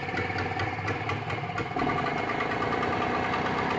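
Vire 12 two-stroke marine inboard engine running, then revved up about two seconds in and held steady at a higher, louder speed.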